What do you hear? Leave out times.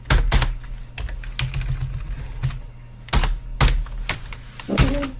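Irregular keystrokes on a computer keyboard, scattered taps with a few louder ones, over a faint steady low hum.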